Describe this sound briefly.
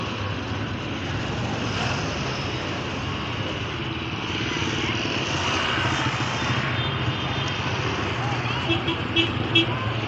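Busy market street: motorcycle and minibus engines running under people talking.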